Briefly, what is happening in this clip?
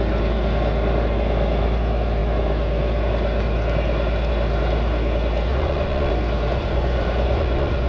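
John Deere 4240S tractor's six-cylinder diesel engine running steadily under load, pulling a mounted plough through the soil.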